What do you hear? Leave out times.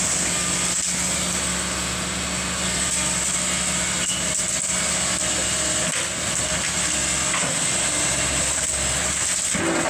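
Mini excavator's diesel engine running steadily while its bucket tears into a building.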